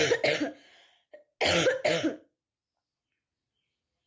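A woman sick with a viral fever coughing hard into her fist: two coughs, then about a second later a second fit of about three coughs.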